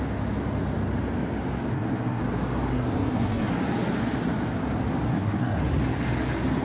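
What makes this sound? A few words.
traffic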